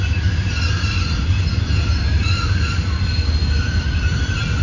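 Norfolk Southern coal hopper cars rolling past in a steady low rumble. Faint high wheel squeal rides above it, typical of steel wheel flanges grinding through a tight curve.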